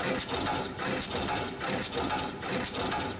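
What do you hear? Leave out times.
Automatic wire twisting and crimping machine running through its cycle.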